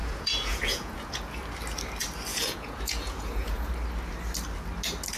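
A man chewing open-mouthed and lip-smacking as he eats meat off stewed pork bones: irregular wet smacks and clicks, the sharpest about three-quarters of half a second in.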